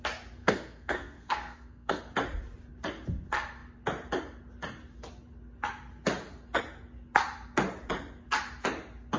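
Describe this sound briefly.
Table tennis rally.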